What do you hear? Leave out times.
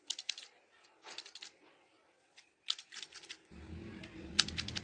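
Barber's scissors snipping beard hair held against a comb, in quick runs of sharp snips.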